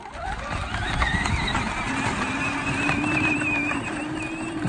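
A children's ride-on princess-carriage toy rolling over a gravel driveway: its plastic wheels crunch over the gravel under a steady whine.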